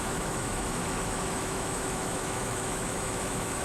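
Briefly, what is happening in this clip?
Steady road and engine noise inside a car cruising on a motorway.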